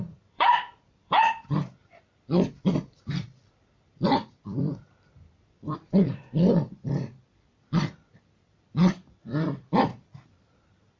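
Old English Sheepdog (Bobtail) puppy barking at its own reflection in a mirror: a run of short barks, the first few louder and higher-pitched, the later ones lower and softer, stopping shortly before the end.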